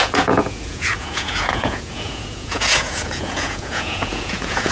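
A large hardcover book being opened and its thick pages turned by hand: two sharp taps just after the start, then softer paper rustles and slides.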